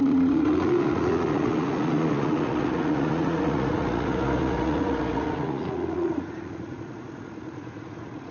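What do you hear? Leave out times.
Fiat tractor's diesel engine running while pushing manure and soil with a rear scraper blade.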